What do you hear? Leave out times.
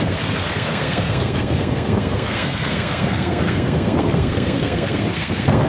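Cyclone-force wind blowing hard and buffeting the microphone.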